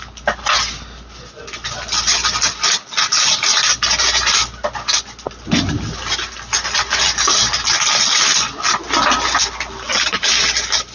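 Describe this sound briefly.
Handling noise: irregular light clicks and scratchy rustles as gold bangles are picked up and moved about on sheets of paper, with a few soft low bumps.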